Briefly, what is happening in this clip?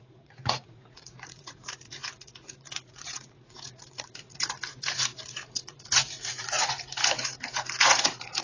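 Foil wrapper of a Topps Chrome baseball card pack crinkling and tearing as it is opened.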